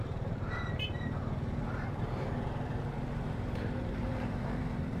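Motorcycle engine running as the bike rolls slowly along a street, under a steady low rumble of wind and road noise on the bike-mounted camera's microphone.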